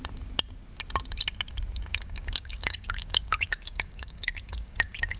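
Two spoons stirring and scooping thick mung bean porridge in a bowl, close to the microphone: a quick run of wet squelches and dripping clicks that thickens about a second in.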